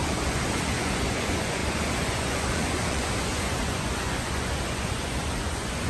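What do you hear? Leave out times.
Multnomah Falls, swollen by heavy rain, making a loud, steady rush of falling water.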